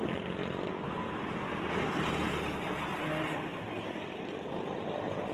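Steady road traffic noise, with cars and other motor vehicles running by close to the roadside.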